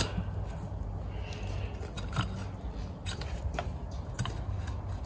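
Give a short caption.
Light metallic clicks and taps as a folding propeller's metal blade and pivot pin are handled and seated on the hub, spaced irregularly over a steady low rumble.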